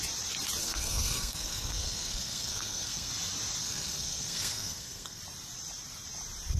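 Steady, high-pitched drone of forest insects, with soft footsteps rustling in dry leaf litter and a few low thumps near the end.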